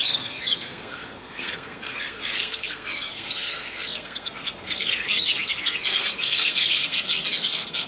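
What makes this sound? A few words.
birds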